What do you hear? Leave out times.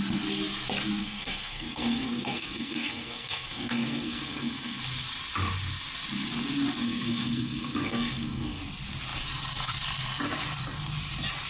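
Diced potatoes and carrots sizzling in hot oil with beetroot in a pan, stirred with a spatula.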